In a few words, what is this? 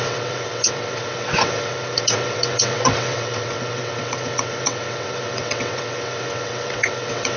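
computer keyboard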